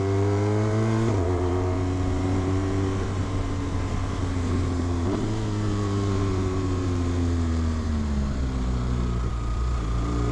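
Motorcycle engine and exhaust heard from on board, with loud aftermarket cans: revving up through two upshifts, about one and five seconds in, then easing off as the bike slows, and pulling again near the end, with wind noise underneath.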